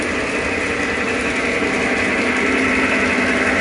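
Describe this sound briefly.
Double-headed Lionel O-gauge locomotives, a K4 Pacific steam engine and an F3 diesel, running along three-rail track with passenger cars: a steady mechanical rumble of wheels and motors that grows gradually louder as the train comes past.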